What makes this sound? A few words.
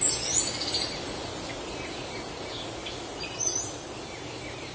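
nature ambience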